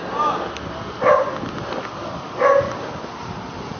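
A dog barking twice, with short loud barks about a second and a half apart, over outdoor background noise.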